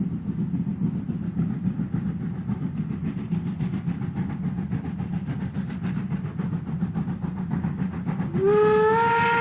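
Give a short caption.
Steam locomotive hauling a train, its exhaust a steady rapid chuffing rumble.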